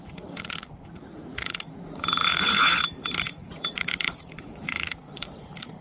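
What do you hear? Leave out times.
A small metal bell jingling in a series of short shakes.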